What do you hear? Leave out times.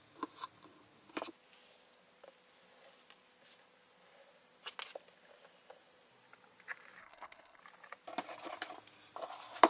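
Cardboard mock-up being handled and taped together with masking tape.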